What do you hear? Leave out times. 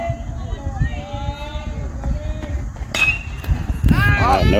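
Indistinct distant voices and calls over a low steady rumble.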